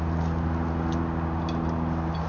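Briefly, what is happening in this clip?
A machine running with a steady low drone, and a few faint clicks over it.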